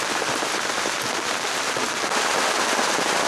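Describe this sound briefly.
Heavy rain falling steadily on a camping tarp and tent and the forest around them, with an occasional single drop ticking.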